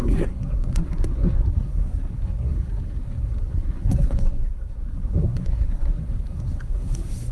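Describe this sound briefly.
Car cabin while driving slowly over a rough road: a steady low rumble from the tyres and running gear, broken by irregular dull knocks from the rear suspension over bumps. The knocking is the rear-end noise that the mechanic puts down to worn rubber, a silent-bloc bushing, rather than metal on metal.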